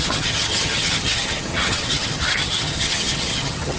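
Paintbrush scrubbing opaque watercolor paint across watercolor paper: a quick run of soft rubbing strokes, several a second.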